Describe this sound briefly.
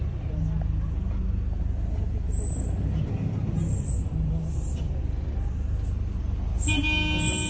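Steady low engine and road rumble heard from inside a moving city bus.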